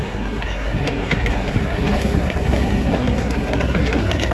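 OO gauge model train, a GWR Manor steam locomotive hauling a rake of 21-ton mineral wagons, running steadily along the track: a low steady hum of the motor and wheels with scattered light clicks.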